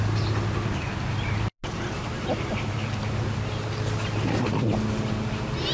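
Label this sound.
bird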